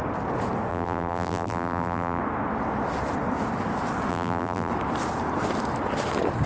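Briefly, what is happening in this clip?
Footsteps and rustling through dry brush and ivy as someone scrambles over an overgrown bank, with twigs crackling against clothing.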